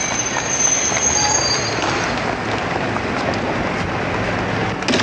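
Electric passenger train at a station platform: a steady rumble with a high, steady squeal over the first two seconds. A sharp bang sounds near the end.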